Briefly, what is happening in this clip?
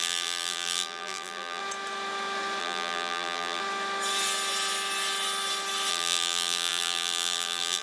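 Table saw running with a steady hum, ripping strips off wooden boards in several passes. The cutting noise rises sharply while the blade is in the wood and drops back to the motor's hum between cuts.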